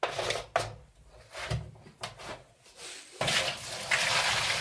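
A few sharp clicks and knocks as the plastic cap is pressed onto a wet tumbler drum. About three and a half seconds in, soapy tumbling water starts pouring steadily out of the tipped drum, through a window-screen strainer in the cap, into a plastic tub.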